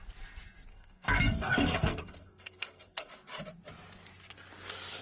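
A new brake disc being offered up and slid onto a BMW's rear wheel hub: a loud metallic clank with a brief ring about a second in, then light knocks and scraping as it is seated.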